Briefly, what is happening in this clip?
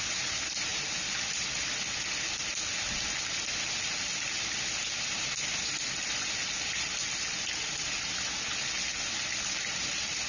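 Steady rain.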